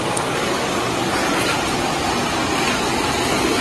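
Steady hissing background noise at an even level, with no distinct events.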